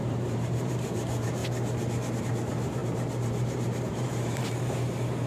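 Soft rubbing over a steady low hum. During the first four seconds it comes as a quick run of light ticks, about nine a second.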